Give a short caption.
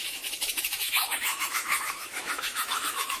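Teeth being brushed with a toothbrush.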